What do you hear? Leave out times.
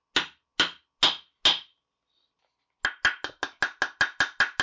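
A mallet beats a silver elephant piece over a bangle mandrel, bending it into a bracelet. Each blow lands with a short metallic ring.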